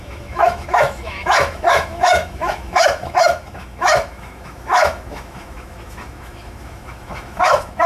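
American Bully dog barking: a quick run of about ten short barks, a pause of a few seconds, then two more barks near the end.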